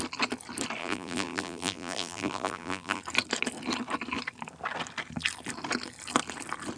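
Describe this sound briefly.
Close-miked chewing of a mouthful of kielbasa sausage.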